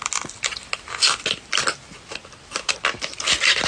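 Sellotape being picked and peeled off a slim cardboard lip gloss carton, then the carton opened and the tube slid out: a string of irregular scratchy clicks and crinkles, sharpest about a second in and near the end.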